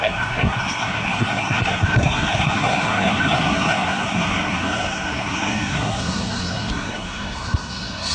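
Young macaques squealing and whimpering in a quick string of short, wavering cries, over a steady high hum.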